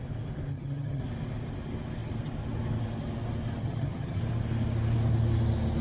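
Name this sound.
motorboat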